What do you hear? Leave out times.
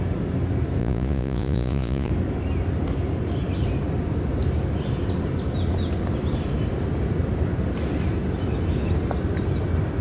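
Western Cullen Hayes mechanical grade-crossing bell ringing rapidly as the crossing activates for an approaching train.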